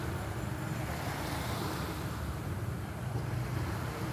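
Wind rumbling on the microphone over the wash of small waves on the shore.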